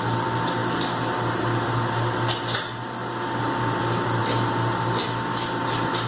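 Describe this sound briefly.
Steady machine hum with a faint whine on top, running without change, like a fan or cooling unit. Now and then a few light clicks and taps from a knife working on a cutting board as a salmon is filleted.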